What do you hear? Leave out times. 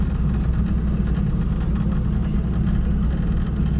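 A car's engine and tyre noise heard from inside the cabin while driving: a steady low drone.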